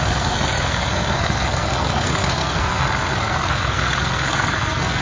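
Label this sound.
diesel locomotive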